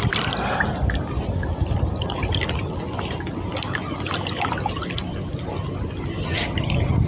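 Sea water lapping and sloshing at the water's edge, with scattered small drips and splashes, swelling a little near the end.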